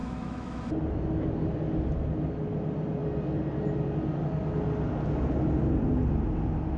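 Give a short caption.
Diesel engines of silage trucks and tractors running steadily while loads are hauled and dumped at the bunker silo.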